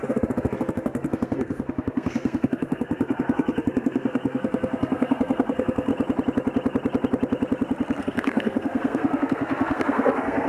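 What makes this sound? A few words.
motorcycle engine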